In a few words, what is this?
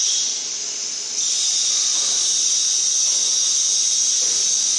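compressed air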